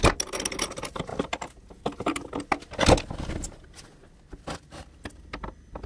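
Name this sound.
drill press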